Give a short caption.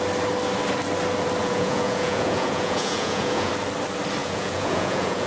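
Steady industrial machine noise from a welding shop: a constant hiss and rumble under a held hum, with a few faint ticks.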